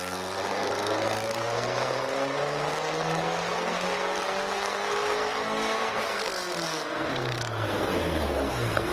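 Turbocharged 2.3-litre four-cylinder of a Mazdaspeed3 at full throttle on a chassis dyno, revs climbing steadily for about six seconds in one gear. The throttle then closes and the revs fall quickly back toward a low, rough idle near the end.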